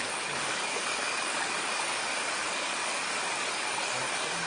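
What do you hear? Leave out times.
Steady outdoor forest ambience: an even hiss with a constant high-pitched insect drone, broken by a few faint clicks.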